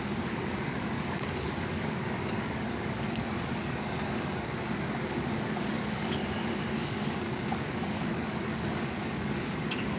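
Steady low rumble of background noise, with a couple of faint ticks.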